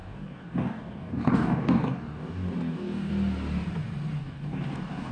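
Lift mechanism and doors: a few sharp knocks about one to two seconds in, then a low mechanical rumble that swells and fades.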